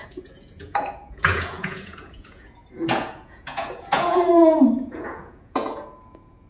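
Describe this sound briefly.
Dishes being washed by hand: water splashing and utensils clattering in short bursts.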